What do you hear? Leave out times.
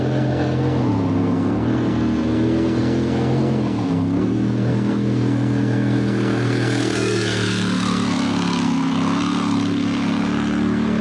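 Racing powerboat engine running at high revs.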